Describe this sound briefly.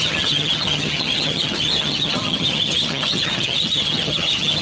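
A large brood of ducklings peeping all at once, a dense, steady chorus of many overlapping high-pitched peeps.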